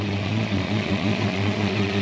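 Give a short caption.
XC Ford Falcon GS engine idling steadily, heard close to its tailpipes. After an abrupt cut, a car engine accelerates on the road, its pitch rising, dropping and rising again as it goes up through the gears.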